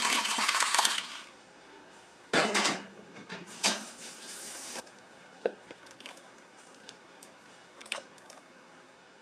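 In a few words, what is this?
running water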